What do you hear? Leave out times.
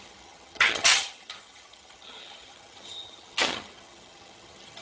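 Thin PVC ceiling tiles knocking and clattering against a suspended ceiling grid as they are pushed up and seated by hand: about a dozen sharp, irregular clacks.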